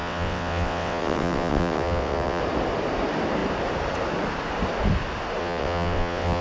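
Ocean surf washing onto the beach in a steady rush that swells and eases, with wind buffeting the microphone in low rumbling gusts.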